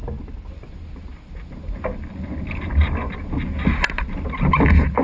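Water sloshing and lapping against the hull of a Weta trimaran in shallow water, with a low wind rumble on the microphone. From about three and a half seconds in, a run of sharp knocks and clicks comes from the boat.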